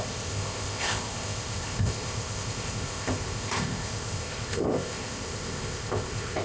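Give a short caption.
Small pan of quail eggs cooking on a gas stove: a steady hiss.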